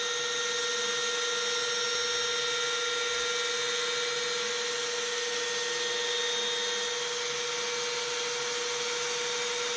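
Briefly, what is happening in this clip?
Trim router spindle of a Shapeoko 3 XXL CNC machine running with a steady whine while its small end mill cuts outlines in plywood.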